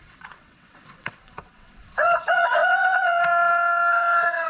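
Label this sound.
rooster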